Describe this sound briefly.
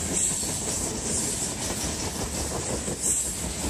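CSX freight train passing at close range: steel wheels clattering over the rail joints in a steady rumble as tank cars, centerbeam lumber cars and open-top hoppers roll by, with a thin high wheel squeal running over it.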